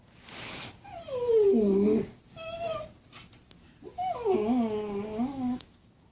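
Baby's vocalizations: a breathy huff, then two drawn-out coos with wavering, sliding pitch, the second ending in a sharp click.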